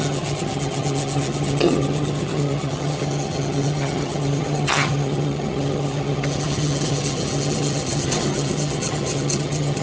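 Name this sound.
scraping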